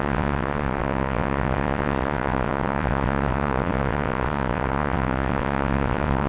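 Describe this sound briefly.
Jet engines of a departing twin-engine widebody airliner, a steady low rumble as it climbs away.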